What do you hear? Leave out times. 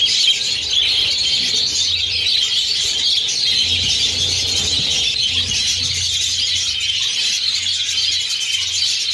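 A large flock of budgerigars (budgies) chattering and chirping all together in a dense, continuous, high-pitched chorus, with wings flapping as birds fly about the room.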